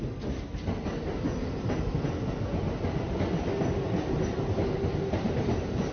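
New York City subway train running, its wheels clattering on the rails, with a steady whine for a second or so about four seconds in.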